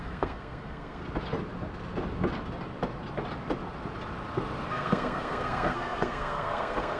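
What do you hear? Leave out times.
Passenger coaches of a heritage train rolling slowly past on jointed track, the wheels knocking and clicking irregularly.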